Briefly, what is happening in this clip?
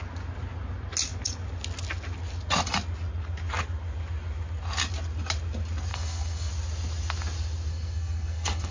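A wooden casting flask full of foundry sand being handled: several sharp knocks and clatters as it is lifted and set down on metal pots.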